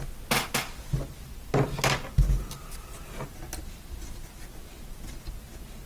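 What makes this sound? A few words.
model building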